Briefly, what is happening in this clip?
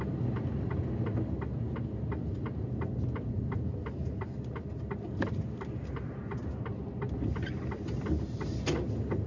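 Truck driving along a road: a steady low engine hum with tyre and road noise.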